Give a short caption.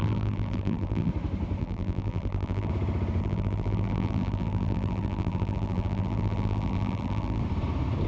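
Motorcycle engine running steadily at an even pitch throughout.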